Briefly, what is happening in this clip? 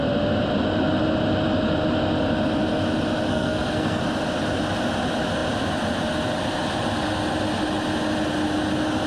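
Diesel engine of a loaded log truck running with a steady drone, heard close to the camera.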